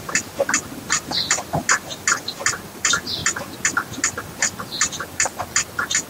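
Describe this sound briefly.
Wall clock ticking steadily in a quiet room.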